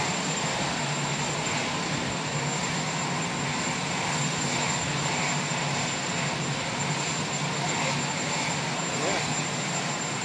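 Steady aircraft engine noise running on without change, under faint voices.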